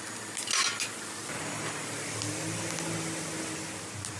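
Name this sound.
fire pit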